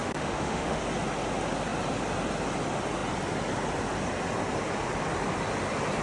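Shallow mountain stream flowing over rocks, a steady, even wash of water.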